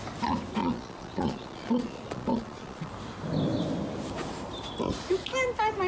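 Pig grunting in short, regular grunts about two a second, then a softer low sound and a few more grunts near the end.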